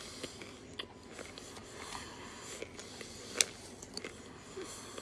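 A person chewing chalk close to the microphone: scattered small crunches and clicks, with one sharper crunch a little past halfway.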